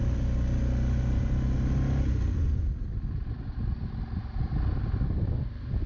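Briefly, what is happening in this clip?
BMW GS 650 motorcycle engine running steadily under way.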